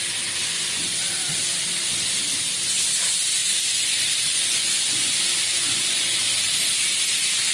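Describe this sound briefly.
Pulp-moulding forming presses running in a factory hall.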